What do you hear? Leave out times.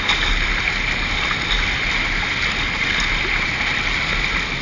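River whitewater rushing and splashing around a whitewater kayak and its paddle blades as it runs a rapid: a steady wash of water noise.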